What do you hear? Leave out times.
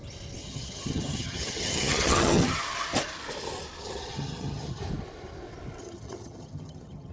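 Arrma Kraton 8S RC truck running over dirt, its electric motor whining and the tyres scrabbling.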